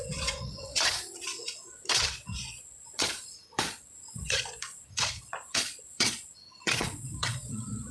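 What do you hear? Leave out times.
Long-handled metal shovel chopping into and scraping through dry, stony soil.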